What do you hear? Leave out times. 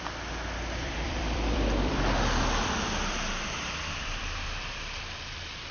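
Road traffic on a snowy street: a car passes.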